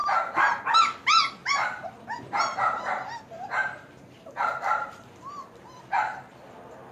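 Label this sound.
puppy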